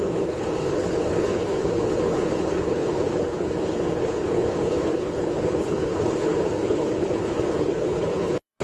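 Home-built waste oil burner, a fire extinguisher bottle fed with air by a jumping-castle blower, running with a steady rushing flame and blower noise. The blower intake is partly blocked, so it is not at full output. The sound breaks off for a moment about eight and a half seconds in.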